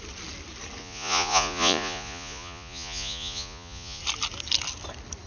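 Thin plastic bag crinkling and rustling in short bursts as a cat pushes its head into it. The loudest rustle comes about one to one and a half seconds in, with smaller crackles later.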